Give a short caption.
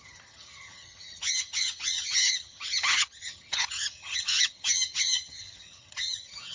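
Sun conures squawking: many short, high-pitched calls in quick runs.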